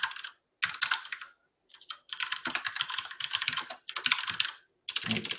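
Fast typing on a computer keyboard, in several runs of keystrokes with short pauses between them.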